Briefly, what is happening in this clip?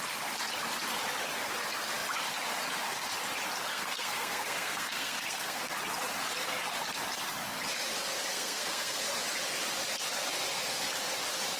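Small waves lapping and trickling against a stony lake shore, a faint steady wash with light splashes.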